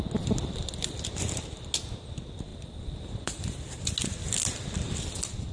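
Wood fire of sticks burning in a steel hobo stove, crackling with irregular sharp pops; the loudest pop comes a little past four seconds in.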